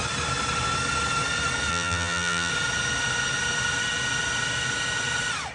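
Food processor motor running at a steady whine, chopping cooked pork roast into a coarse mash. Near the end it is switched off and the whine falls away as the blade spins down.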